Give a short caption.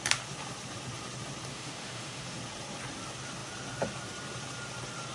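Wooden plank trough being carried and set down on the ground.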